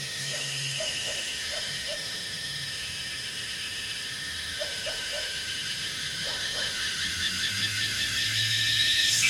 水上巷, 埔里鎮桃米里 Taiwan - Cicadas sound
Cicadas sound, Traffic Sound
Zoom H2n MS+XY